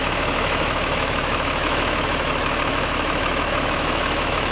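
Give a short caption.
Diesel engine of a rear-engined coach running with its engine compartment open, loud and steady with a high whine over it.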